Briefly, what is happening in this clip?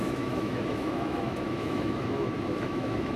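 Inside a commuter train moving slowly past a station platform: steady running rumble with a constant high tone.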